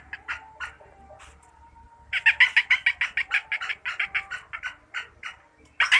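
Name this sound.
francolin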